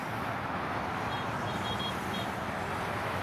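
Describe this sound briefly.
Motorcycle on the move along a motorway: engine running, its note shifting early on, under constant wind and road noise.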